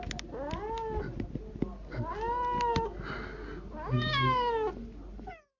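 A cat meowing three times, each meow rising and then falling in pitch, with a few sharp clicks near the start. The sound cuts off suddenly about five and a half seconds in.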